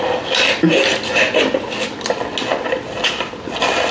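Drinking through a straw from a large fast-food drink cup: a string of short sips, swallows and small clicks that dies away near the end.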